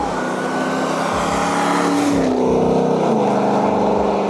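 Supercharged 6.2-litre Hellcat V8 of a Ram TRX running loudly, its engine note dropping in pitch twice, about two and three and a half seconds in.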